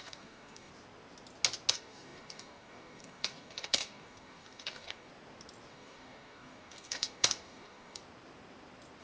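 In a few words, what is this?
computer keyboard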